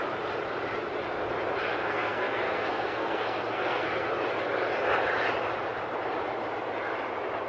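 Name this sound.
level crossing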